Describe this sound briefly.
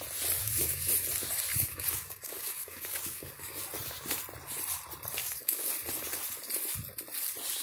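Footsteps through dry grass and fallen leaves, with irregular crackling and rustling throughout.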